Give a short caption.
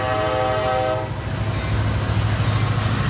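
Diesel freight locomotive pulling away, its whine rising steadily in pitch over a low engine rumble.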